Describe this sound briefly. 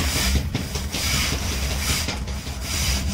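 Wet hands rubbing and smoothing a clay pot as it turns on a potter's wheel: repeated soft swishing strokes over a steady low hum.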